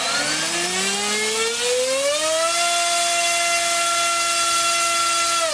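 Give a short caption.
NTM PropDrive 3536 1800kv brushless outrunner motor spinning an APC 7x6 gas propeller on a thrust test.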